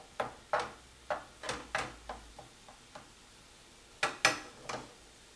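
Plastic slotted spatula knocking and scraping against a frying pan while stirring scrambled egg: a run of irregular sharp taps, then three louder knocks about four seconds in.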